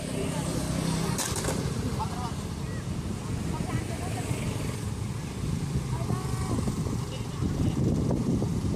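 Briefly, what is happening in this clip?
A car driving slowly past close by, its engine and tyres making a steady low rumble, with faint voices in the background.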